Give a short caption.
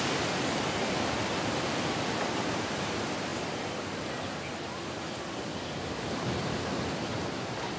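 Ocean surf.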